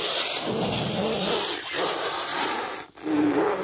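Plastic stretch film being pulled off its roll and wrapped around a frame of tree branches: continuous rasping noise, broken briefly about two and three seconds in.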